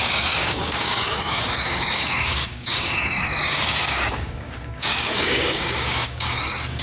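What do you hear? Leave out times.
Rust-Oleum Turbo aerosol spray-paint can spraying in long hissing passes.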